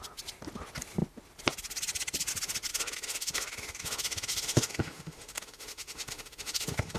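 Paintbrush bristles scrubbing linseed oil onto an old wooden frame piece, in quick, scratchy back-and-forth strokes that are busiest in the middle, with a few light knocks of wood.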